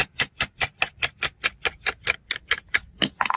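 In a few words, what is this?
ticking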